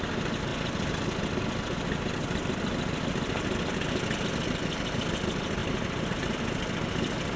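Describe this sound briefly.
Several vintage tractor engines idling together in a steady, even din.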